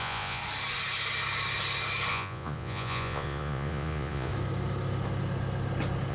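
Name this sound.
circular saw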